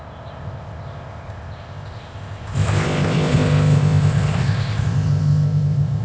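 Motor vehicle engine, running quietly at first; about two and a half seconds in it gets louder and rises in pitch as the vehicle accelerates, then holds a steady note.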